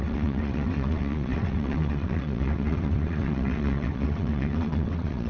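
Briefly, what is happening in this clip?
Ride noise of a 15-inch-gauge narrow-gauge railway carriage on the move, heard from inside at the window: a steady rumble of wheels on the track, with scattered faint clicks from the rails.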